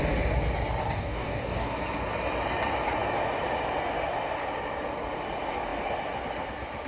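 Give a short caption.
Class 60 diesel locomotive approaching with a train of tank wagons.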